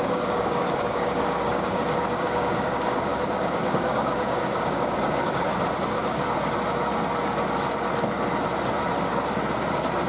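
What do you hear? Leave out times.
Landini 8860 tractor's Perkins 4.1-litre four-cylinder diesel running steadily under load, driving a rear rotary tiller that churns through dry soil.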